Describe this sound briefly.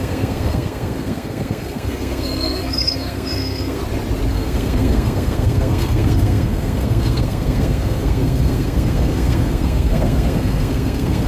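Engine and road noise of a GSRTC Gurjarnagari bus, heard from inside the cabin while it drives.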